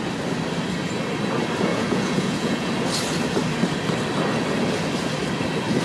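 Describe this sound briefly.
Empty coal hopper cars of a freight train rolling past.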